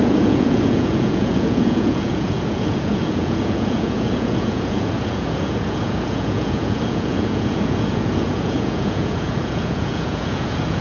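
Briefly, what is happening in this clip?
Vehicle noise on a street.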